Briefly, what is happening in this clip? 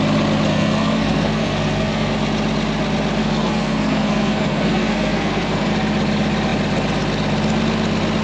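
1949 White WB-20 tow truck's carbureted gasoline engine running steadily, an even engine note throughout; it has been brought back to running order with a rebuilt carburetor, new fuel pump, coil and points.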